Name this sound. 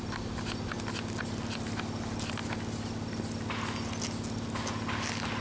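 bird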